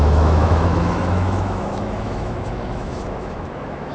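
A vehicle's low engine hum fading away over the first two seconds, leaving faint outdoor background noise.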